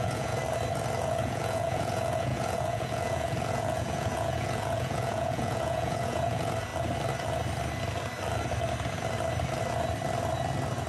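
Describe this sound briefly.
Electric hand mixer running steadily, its beaters churning cookie dough of butter and brown sugar in a bowl.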